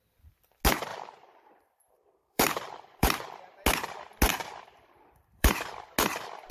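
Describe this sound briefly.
Gunfire.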